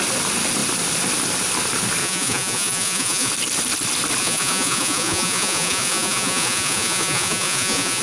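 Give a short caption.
Besan-battered bread pakoras deep-frying in hot oil in a pan: a steady sizzle full of fine crackling and popping.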